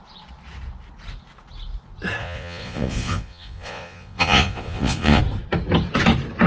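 Car driveshaft and CV joint being handled on a workbench: light rustling and small clicks, then, from about halfway, an irregular run of sharp knocks and clunks as the shaft and joint housing are moved about.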